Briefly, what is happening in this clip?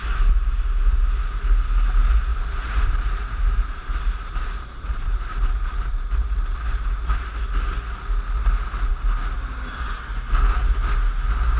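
Piaggio X9 scooter riding on the road, its engine buried under heavy wind rumble buffeting the camera microphone.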